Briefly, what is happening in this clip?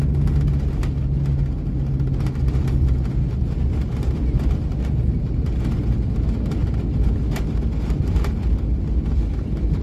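Airbus A320neo cabin noise at landing.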